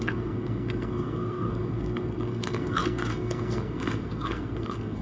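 A person chewing a bite of toasted English muffin, with scattered small crunches and mouth clicks over a steady low room hum. A short burst of noise comes right at the end.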